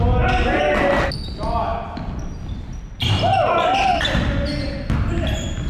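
Indoor basketball game in a gymnasium: players' wordless shouts and calls over a basketball bouncing on the hardwood court, with short high sneaker squeaks.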